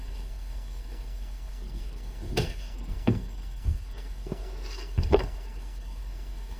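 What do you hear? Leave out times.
Handling sounds of a possum carcass being turned and cut with a knife on a board: four or five short knocks and scrapes.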